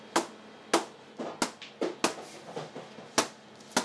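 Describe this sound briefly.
Kitchen work: a run of about a dozen sharp knocks and clacks at an uneven pace.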